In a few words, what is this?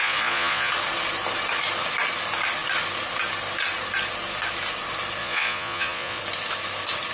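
frying food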